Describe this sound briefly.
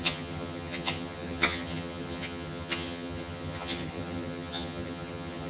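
Metal spoon clinking and scraping against ceramic bowls while butter and sugar are mixed: a dozen or so irregular sharp taps.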